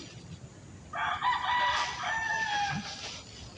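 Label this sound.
rooster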